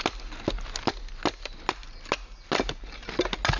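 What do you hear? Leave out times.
A knife being batoned through firewood.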